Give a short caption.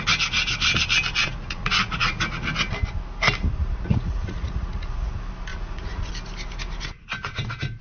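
Hand-tool work on metal and plastic parts.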